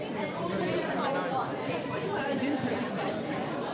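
Many people talking at once in a large room: a steady background of overlapping conversation with no single voice standing out.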